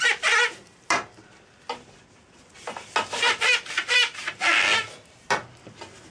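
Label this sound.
wipe rubbing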